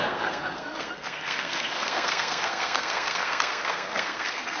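Theatre audience applauding: a dense patter of many hands clapping, loudest at the start and then holding steady a little lower.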